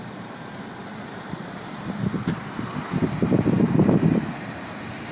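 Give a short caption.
A steady low vehicle hum.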